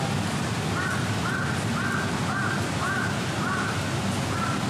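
A crow cawing repeatedly at a distance, a run of about eight caws at roughly two a second, starting about half a second in, over steady low background noise.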